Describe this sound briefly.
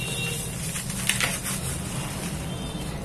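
Hands crushing and crumbling soft lumps of dry red dirt, with gritty crunches and powder sifting and pattering back into the heap.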